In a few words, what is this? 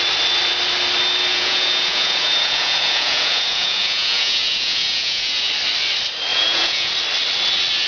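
grinder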